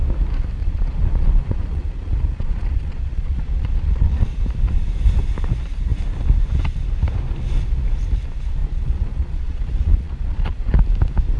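Wind buffeting the microphone on an open cliff top: a steady low rumble, with a few short knocks and rustles near the end.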